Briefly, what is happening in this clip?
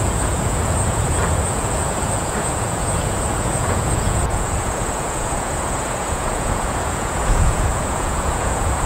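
Steady, high-pitched drone of insects, with a faint low rumble beneath.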